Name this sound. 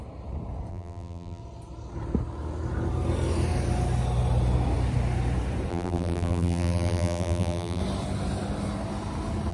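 vehicle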